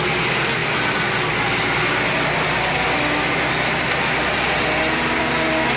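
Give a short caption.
New Holland T6050 tractor's six-cylinder diesel engine running steadily under load, heard from inside the cab as the tractor drives across a field, with a few tones that shift up and down in pitch.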